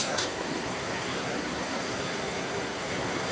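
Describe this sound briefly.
Steady rushing of running water.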